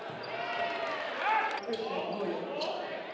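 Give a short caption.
Live sound of a basketball game in a school gym: players and spectators shouting and calling out, with a basketball bouncing on the hardwood floor now and then.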